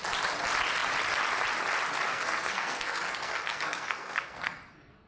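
Audience applauding: a burst of clapping that holds steady for about four seconds, then dies away near the end.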